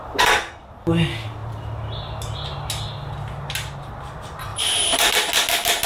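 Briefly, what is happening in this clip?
Metal parts knocking and clinking as a pocket-bike front fork is handled and fitted into the frame's head tube. Scattered single knocks.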